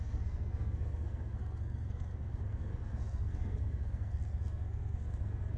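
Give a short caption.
Steady low rumble of a fishing boat's engine running, with wind buffeting the microphone.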